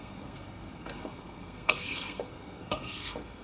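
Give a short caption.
Wooden spoon stirring chunks of mango in hot sugar syrup in a pan.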